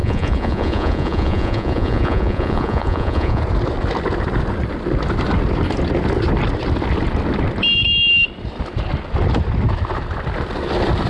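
Mountain bike rattling and jolting down a rough, stony trail, with heavy wind buffeting on the camera's microphone. About seven and a half seconds in, a brake squeals briefly in a high, steady tone that cuts off after about half a second.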